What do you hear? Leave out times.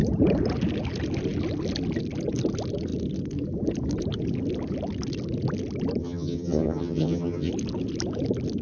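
Underwater water noise: a steady churning, bubbling rumble of moving water with a dense crackle of fine clicks over it.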